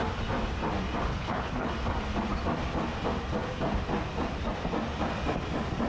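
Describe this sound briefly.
Steam-hauled railway carriage running along the line behind an Austerity 0-6-0 saddle tank: steady rumble with the clickety-clack of wheels over rail joints.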